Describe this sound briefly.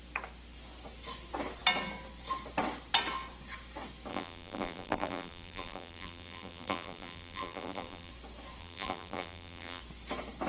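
Silicone spatula stirring and scraping minced garlic in olive oil around a nonstick wok, in irregular strokes, over a light sizzle.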